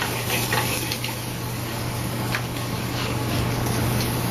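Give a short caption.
Restaurant kitchen noise: a steady low hum over an even hiss, with scattered clinks and knocks of pans and utensils.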